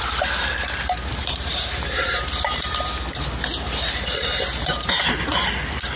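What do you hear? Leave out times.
Irregular light clicks and clinks of a metal camp mug being handled while drinking from it. Some taps ring briefly.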